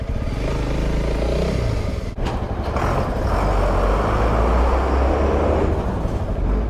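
Single-cylinder motorcycle engine running as the bike rides along a street. About two seconds in it cuts to roadside traffic, with a larger vehicle's engine rumbling close by.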